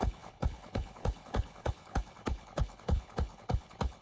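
FN FNS-40 pistol (.40 S&W) fired in rapid, evenly paced single shots, about three a second, some fourteen in a row. The firing stops near the end.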